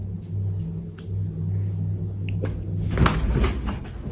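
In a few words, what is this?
dog paws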